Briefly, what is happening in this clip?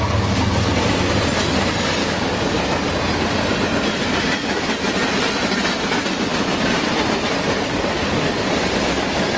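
Union Pacific freight train's cars rolling past at speed, a loud, steady rumble and clatter of steel wheels on the rails.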